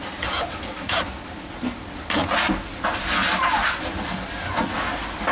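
A few light clicks and short bursts of rustling.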